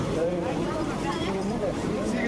Sofia, Bitaka Flea Market - Bitaka III
Sofia, Bulgaria, October 2012